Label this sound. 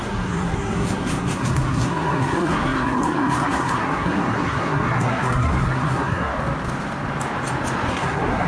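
scissors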